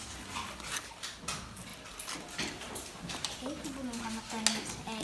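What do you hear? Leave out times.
Children's voices in a room, mixed with frequent light clicks and taps of plastic bottles being handled on a wooden table.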